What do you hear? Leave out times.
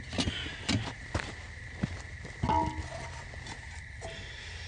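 Metal clinks and knocks of camp cookware, a pot and pan being lifted off a fire and set down.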